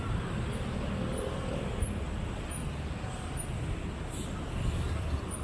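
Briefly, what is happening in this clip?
Steady city street traffic rumble.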